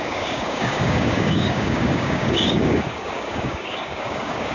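Beach surf and wind buffeting the microphone, with two louder rushes around one and two seconds in. A bird chirps faintly, short high notes about once a second.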